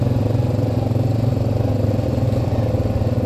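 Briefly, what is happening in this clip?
Single-cylinder ATV engine running steadily under way on a dirt trail, a continuous loud drone that holds an even pitch with no let-up.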